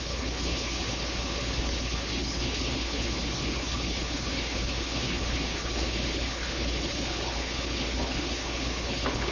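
Steady sizzle of food frying in oil in a pan on the stovetop, with a couple of light clicks near the end.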